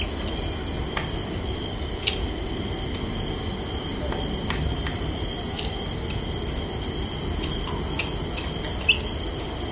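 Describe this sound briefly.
Steady insect chorus: a continuous high-pitched drone of calling insects with an even pulsing texture.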